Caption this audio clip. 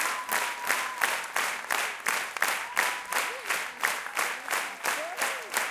Enthusiastic audience cheering at the end of a show, recorded in a medium sized theatre hall located in Rueil-Malmaison (suburb of Paris, France).
Recorded in November 2022 with a Centrance MixerFace R4R and PivoMic PM1 in AB position.
Fade in/out applied in Audacity.